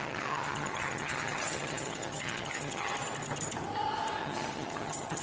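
Tecball foosball table in fast play: the hard ball knocking sharply and repeatedly against the plastic players and table walls, with rods clacking, over voices of onlookers.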